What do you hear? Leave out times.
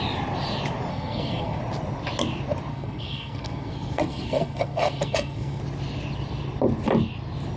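Scattered knocks and clicks of parts and tools being handled while working on a push reel lawn mower.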